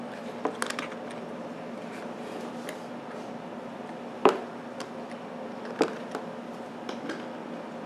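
Handling of a wall clock with a black plastic back: scattered light clicks and knocks as it is moved and turned, with the loudest knock about four seconds in and another a little later, over a faint steady hum.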